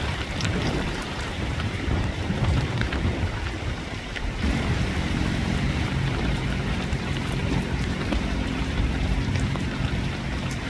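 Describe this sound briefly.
Steady rain falling, an even hiss.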